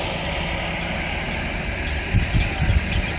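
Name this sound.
wind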